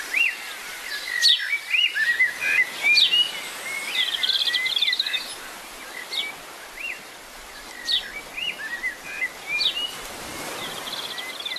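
Birds calling among trees: repeated short whistled chirps and sharp notes, with a quick trill twice, over a steady hiss of outdoor noise.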